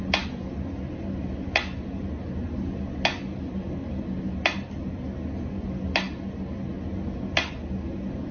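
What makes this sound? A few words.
metronome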